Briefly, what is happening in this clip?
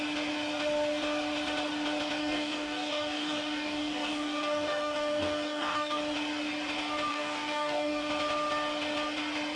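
CNC router spindle running steadily with a constant whine as its bit carves a relief pattern into a wooden door panel, with higher tones coming and going as the cut changes.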